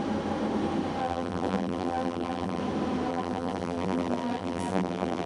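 Cabin of a moving UTDC ICTS Mark I rapid-transit car: steady running noise of wheels on rail, with the constant hum of its linear induction motors.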